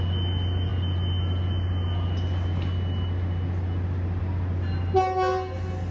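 Tri-Rail commuter train standing at the platform, its diesel locomotive running with a steady low hum. About four and a half seconds in, a horn gives one short toot of about half a second.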